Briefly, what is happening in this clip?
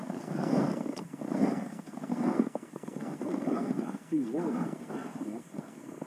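Muffled talking, too unclear to make out.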